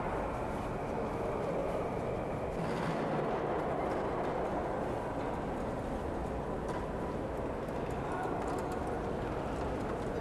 B-Ebene, Am Hauptbahnhof, Frankfurt am Main, Deutschland - Entrance of the Station in Corona Times
The recording is made in the entrance hall of the main station next to the doors through which the passengers enter the station. Very quiet.
15 April 2020, ~16:00